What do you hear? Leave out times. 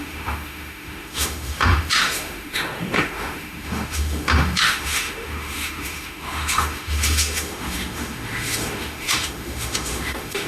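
Clicks, knocks and scrapes of a screwdriver and gloved hands on an old chainsaw's plastic top cover as it is worked loose and lifted off. Irregular sharp clicks and knocks.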